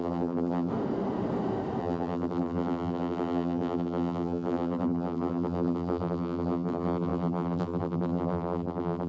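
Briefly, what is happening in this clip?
E2-series Shinkansen bullet train running past at close range: a steady, loud rumble of wheels and running gear.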